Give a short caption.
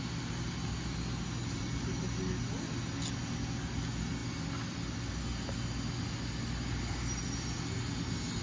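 Kitamura 4XT five-axis vertical machining center running with a steady hum.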